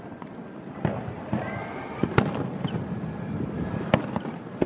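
Fireworks display: aerial shells bursting with sharp bangs, four of them, the loudest a little over two seconds in, with a continuous low rumble between.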